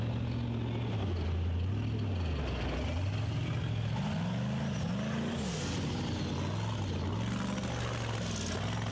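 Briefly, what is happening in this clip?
Rock bouncer buggy engine revving hard as it climbs a steep dirt hill, its pitch rising and falling over and over as the throttle is worked.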